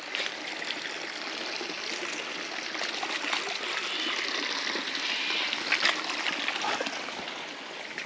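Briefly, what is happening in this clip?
Steady running water, as from a small stream, with scattered sharp clicks and knocks.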